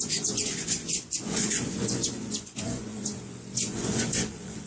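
Several hummingbirds at a nectar feeder: a low, layered hum of beating wings with many quick, high chirps and chips scattered over it.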